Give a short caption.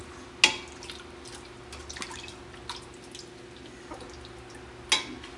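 Silicone spatula scraping marinated meat and masala out of a plastic bowl into a steel pot and stirring it.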